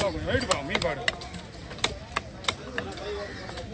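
A large fish-cutting knife chopping through a wahoo on a wooden log chopping block: a series of sharp chops, several in quick succession through the first three seconds.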